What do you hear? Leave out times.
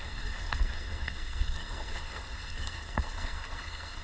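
Sea kayak being paddled through swirling, boiling current: water sloshing against the hull over a low steady rumble.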